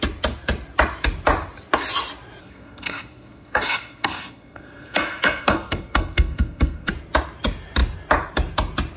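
Chef's knife chopping fresh Italian parsley on a wooden cutting board: quick repeated knocks of the blade on the board, about three a second, with a lull of a second or two partway through before the chopping picks up again and runs steadily.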